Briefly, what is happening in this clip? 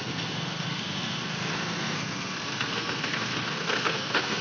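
A motor vehicle engine running steadily in street traffic noise, with scattered light clicks and knocks.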